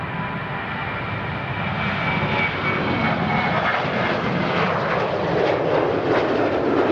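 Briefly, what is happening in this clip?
Boeing 737-800's CFM56-7B turbofan engines at takeoff power as the airliner lifts off and climbs past.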